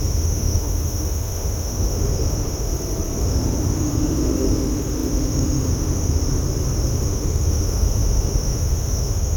Soundscapes > Nature
AMBSwmp-Summer early morning marshland, Oyster Bay, crickets, birds, 6AM QCF Gulf Shores Alabama Zoom H2n Surround Binaural Mixdown
Dawn in Marsh leading to Oyster Bay, Alabama, summer, birds, insects, crickets, morning.
birds, field-recording, morning, summer, nature, crickets, marshland